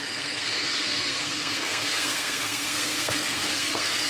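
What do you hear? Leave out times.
Wooden spatula stirring a thick roasted-eggplant and melting-cheese sauce in a nonstick pan on the stove.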